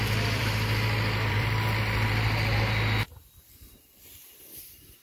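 Motor vehicle engine running steadily with a low hum and road noise, cutting off abruptly about three and a half seconds in and leaving faint outdoor quiet.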